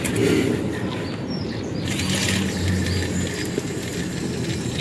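Aerosol lubricant can spraying through its thin straw onto a rubber exhaust hanger, a steady hiss starting about two seconds in.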